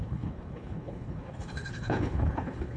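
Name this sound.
goat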